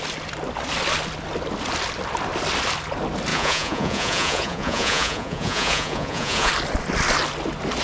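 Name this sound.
duck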